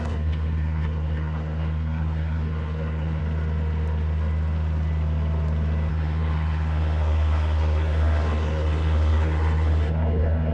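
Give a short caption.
PTO-driven stump grinder (Woodland Mills WG24) running on a Kioti DK40se diesel tractor, its cutter wheel chewing into a red pine stump over the steady low drone of the engine.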